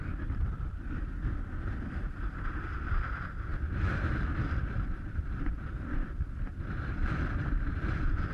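Wind buffeting a GoPro's microphone: a steady, noisy rumble with no distinct events.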